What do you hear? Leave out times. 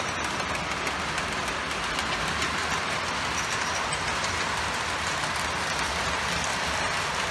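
O gauge model trains running on the layout's track: a steady rolling rattle of metal wheels on the rails.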